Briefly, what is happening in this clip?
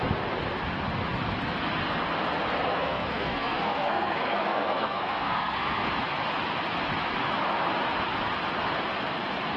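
RS-25 liquid-hydrogen/liquid-oxygen rocket engine firing on a test stand: a loud, steady rushing noise.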